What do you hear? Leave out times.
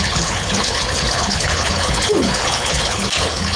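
Steady running and trickling water in a turtle tank, the constant wash of an aquarium's water flow.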